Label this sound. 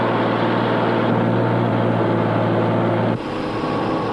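car engine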